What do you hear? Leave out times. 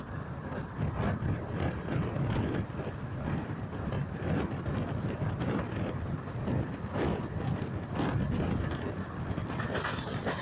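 Passenger train running at speed, heard from the coach: wheels rumbling and clattering over the rails in a steady rush with frequent short knocks, and wind buffeting the microphone.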